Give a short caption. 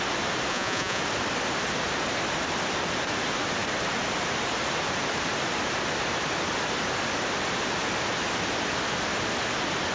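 Steady rush of wind over a camera mounted outside a Cessna 205, under its wing, in flight at about 158 mph. It is an even, unchanging roar with no engine or propeller note standing out from it.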